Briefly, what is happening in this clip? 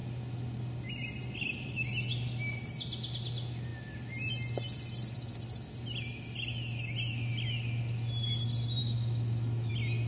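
Several songbirds singing in overlapping phrases, with high buzzy trills and shorter slurred notes coming one after another.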